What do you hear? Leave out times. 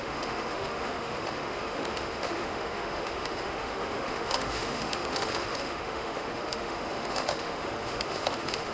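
A car cruising at about 85 km/h on a concrete road, heard from inside the cabin. Steady tyre and road noise over a low engine hum.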